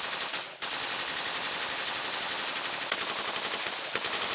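Two AUG A3 CQC bullpup rifles firing long automatic bursts together, a rapid, continuous rattle of shots. There is a short break just under a second in and another about four seconds in.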